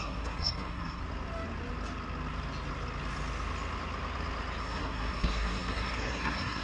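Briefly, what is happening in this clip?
Caterpillar hydraulic excavator's diesel engine running steadily under load as it digs and drags dirt and brush.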